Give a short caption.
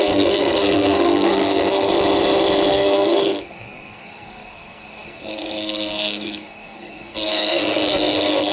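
Handheld rotary carving tool cutting grooves into turned wood.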